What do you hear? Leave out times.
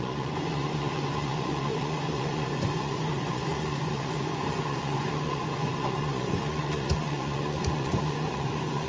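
Cleaning a stainless-steel sink.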